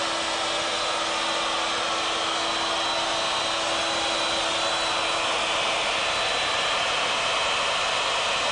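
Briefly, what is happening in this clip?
Router spindle on a CNC lathe running steadily at high speed, its bit cutting into a wooden turning blank: a loud, even motor noise with a steady high whine.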